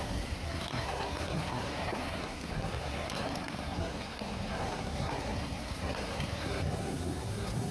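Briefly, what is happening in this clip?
Heavy thunderstorm rain pouring steadily onto pavement, with a deep rumble of thunder underneath.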